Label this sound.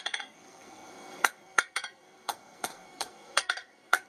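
hammer on anvil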